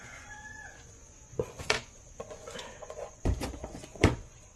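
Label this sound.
rooster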